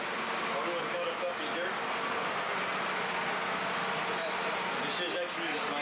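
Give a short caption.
Steady, loud machinery noise inside a military field kitchen truck, with indistinct voices talking under it.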